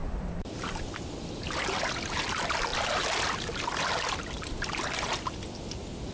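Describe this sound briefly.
Water splashing and trickling in several short bouts as a red squirrel swims and scrambles out of the water onto a stump.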